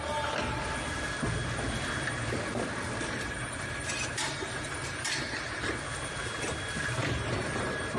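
Inline capping machine running on 5-litre plastic engine oil bottles: a steady mechanical hum with irregular sharp clacks, about one a second.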